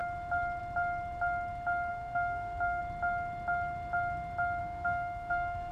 Deyang Rd., Jiaoxi Township - in the Railway level crossing
Near the railroad tracks, Trains traveling through, Traffic Sound, Railway level crossing
Zoom H6 MS+ Rode NT4
Yilan County, Taiwan